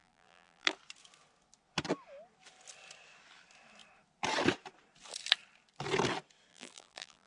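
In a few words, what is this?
soil scraping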